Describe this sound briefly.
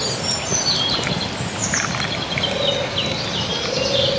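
Forest birdsong.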